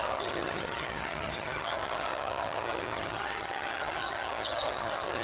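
Steady crowd noise in a college basketball arena during live play, with a basketball being dribbled on the hardwood court.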